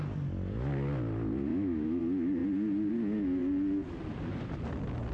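GasGas 250 motocross bike's engine revving while being ridden around a dirt track, its pitch rising and falling with the throttle, over wind noise. The engine note drops suddenly a little after three and a half seconds in.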